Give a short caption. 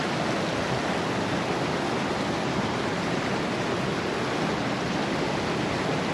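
Steady rushing water of a waterfall and mountain river, an even roar of falling water.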